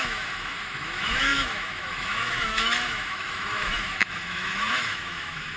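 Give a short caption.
Arctic Cat race snowmobile's engine revving up and down again and again as it races over the snocross track, heard from the onboard camera.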